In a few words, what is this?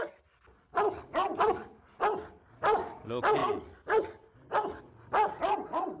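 dog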